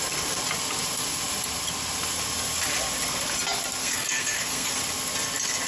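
Fried eggs and a piece of chicken sizzling in oil on a flat-top griddle. From about two and a half seconds in, a metal spatula scrapes and clicks against the griddle several times as the eggs are lifted.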